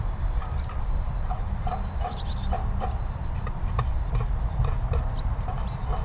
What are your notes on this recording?
20:37 Berlin, Tempelhofer Feld - field ambience